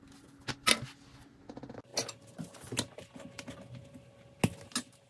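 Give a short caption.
Irregular clicks, taps and brief scrapes of tools and leather being handled on a workbench during leatherwork, over a faint steady hum.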